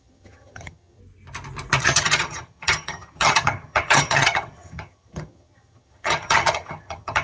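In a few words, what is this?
dryer drum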